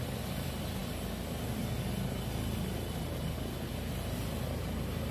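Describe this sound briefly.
Airbus H135 helicopter running on the ground with its twin turbines and rotor turning: a steady rotor beat under turbine noise.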